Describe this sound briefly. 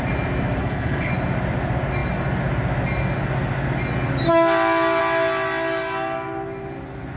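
Caltrain EMD F40PH diesel locomotive running steadily as it rolls in.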